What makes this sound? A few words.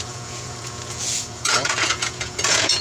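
pots and utensils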